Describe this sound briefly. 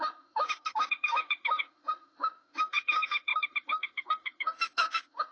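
Common moorhen calls played as a bird-lure recording.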